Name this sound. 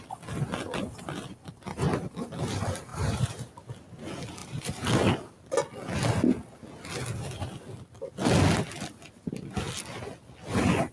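handling noise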